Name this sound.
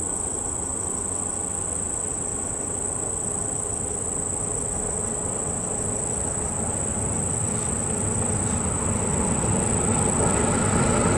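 truck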